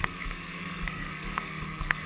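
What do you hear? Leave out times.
Snowmobile engine running under load through deep powder, its pitch rising and falling as the throttle works, with occasional thumps from the sled bouncing over the snow.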